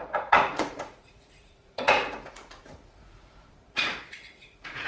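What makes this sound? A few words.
plastic toy blocks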